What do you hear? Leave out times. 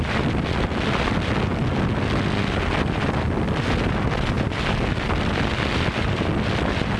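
Quadcopter motors and propellers humming steadily, with wind buffeting the microphone.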